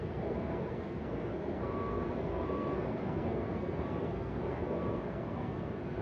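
Steady rumbling background noise like a distant engine or machine, with a faint high tone that comes and goes in the middle.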